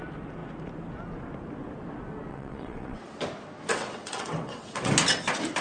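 A steady low ambient rumble. Then, after a cut, a rusty metal door or cabinet clatters and knocks as it is pulled open and handled, the loudest rattle coming in the last two seconds.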